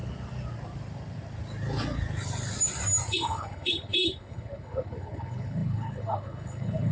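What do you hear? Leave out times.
Motorcycle running through dense street traffic, a steady low rumble of engines and road noise.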